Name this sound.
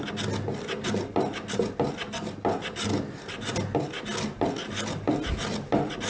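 hand plane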